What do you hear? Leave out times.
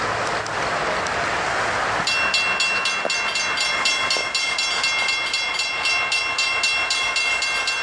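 Approaching diesel locomotives rumbling.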